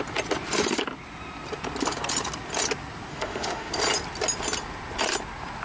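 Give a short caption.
Irregular clicks, clinks and short rattles of hard objects being handled.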